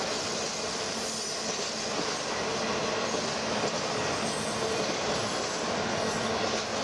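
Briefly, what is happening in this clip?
Freight cars of a Union Pacific merchandise train, mostly autoracks, rolling past close by: a loud, steady noise of steel wheels running on the rails.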